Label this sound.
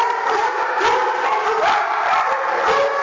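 dog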